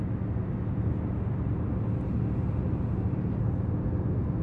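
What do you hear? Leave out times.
Steady low rumble of aircraft engine noise with a constant droning hum, unchanging throughout.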